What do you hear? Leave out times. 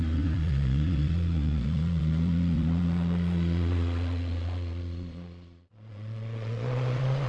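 Motorcycle engine running as the bike climbs a steep, winding mountain road, its pitch rising and falling with throttle and gear changes.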